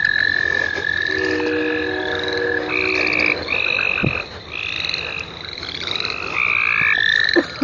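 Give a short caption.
A spring chorus of calling frogs: long, high, steady trills that stop and start.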